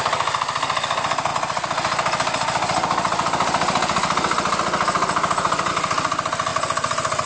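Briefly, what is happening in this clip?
Kuliglig (two-wheel hand tractor) with its small single-cylinder engine running steadily with a fast, even beat as it tills a muddy rice paddy.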